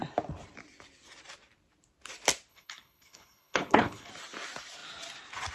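Paper wrapping on a rolled diamond-painting canvas being slit with a craft knife and torn open, with a few sharp clicks. About three and a half seconds in it turns to a steady paper rustle as the wrapped canvas is unrolled.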